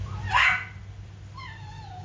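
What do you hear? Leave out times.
A dog whimpering in short falling whines, with a few sharp yips.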